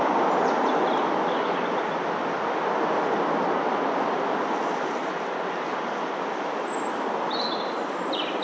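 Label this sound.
bird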